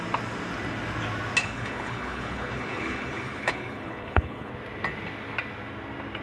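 Hand tools clinking against the cast-iron front axle and steering knuckle of a Kubota B16 tractor: about six sharp, irregularly spaced metal clinks over steady background noise.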